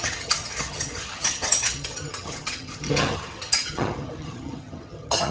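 Brass kitchen utensils clinking and knocking against one another as they are handled: a run of irregular, sharp metallic clinks, some ringing briefly.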